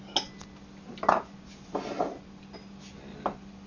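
Metal utensils clinking and knocking against ceramic bowls and a countertop as a spoon is picked out: four or so short clinks, the loudest about a second in.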